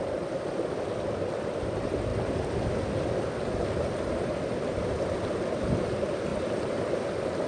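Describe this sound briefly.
Mountain stream flowing over rocks and small cascades.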